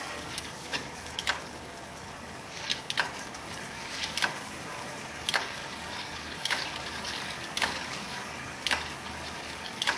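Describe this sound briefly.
Homemade coil winder, a plywood form turned slowly by a cordless drill, winding wire for an axial-flux generator coil.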